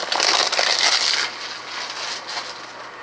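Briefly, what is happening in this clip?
Plastic shrink wrap on a Blu-ray case crinkling and crackling as fingers pick at it and peel it off, in spells.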